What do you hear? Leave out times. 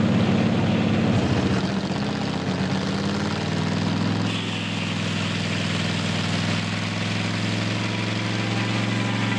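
Homemade circular-saw sawmill running: the engine that drives it runs steadily while the big blade rips through the log on the carriage, with a hissing cutting sound over the engine.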